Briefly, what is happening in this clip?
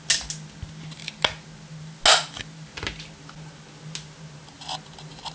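A pointed tool scraping and picking pressed eyeshadow out of a plastic compact, the powder crumbling into a glass dish with many small clicks and scratches. There is a stretch of rapid scraping, and a few sharp clicks.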